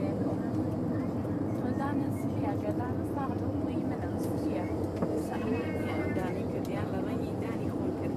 koeln-bonn airport, shuttle
recorded july 18, 2008.
Cologne Bonn Airport, Cologne, Germany